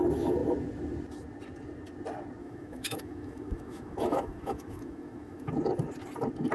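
Small plastic-housed gearmotors and lead wires being handled on a wooden desk: a knock and rattle near the start as a motor is set down, then scattered light clicks and rustles of wire being handled.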